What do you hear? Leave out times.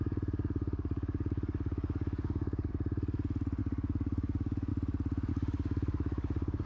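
Yamaha Raptor 700 quad's single-cylinder engine running at low revs.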